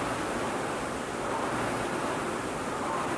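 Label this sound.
rowing machine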